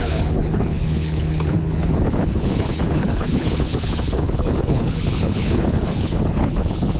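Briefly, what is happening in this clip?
Small fishing boat under way at trolling speed: a steady engine drone with water rushing and splashing along the hull and wind buffeting the microphone.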